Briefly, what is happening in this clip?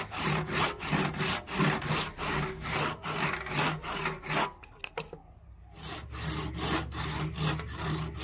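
A handsaw cutting a hard ebony handle blank in quick back-and-forth strokes, in four runs with short pauses.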